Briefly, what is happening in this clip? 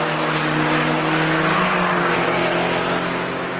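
Several cars passing one after another at speed on a race track. Their engines rise and fall in pitch as they pass, some shifting gear, over tyre and road noise.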